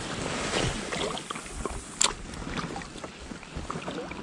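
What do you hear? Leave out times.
Water lapping and splashing against a float tube. A few light clicks and knocks come from the rod and spinning reel as the lure is cast and retrieved.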